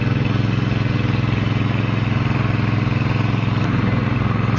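A motor running steadily at an even speed, a constant low hum that does not change.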